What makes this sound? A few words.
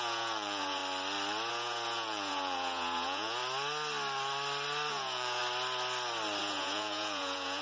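chainsaw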